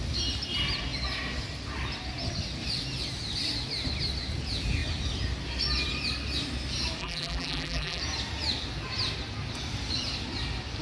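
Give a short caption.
Many birds chirping and calling at once: a dense chorus of short, high, falling chirps overlapping throughout, over a steady low rumble.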